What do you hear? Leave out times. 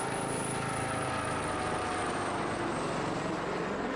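Kawasaki OH-1 scout helicopter flying low overhead: its twin turboshaft engines whine high while the rotors add a dense steady thrum. The pitch of the engine whine and rotor tones rises and falls as the helicopter passes and turns.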